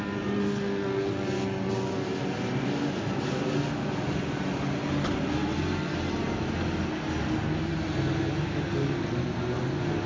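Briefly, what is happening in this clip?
Engines of several 1500cc banger-racing cars running together, their pitches rising and falling over and under one another as the cars accelerate and back off.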